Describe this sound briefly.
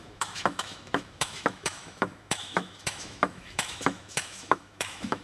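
Table tennis rally.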